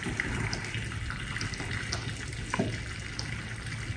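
Hot water pouring steadily from a water dispenser's spout into a small metal frying pan.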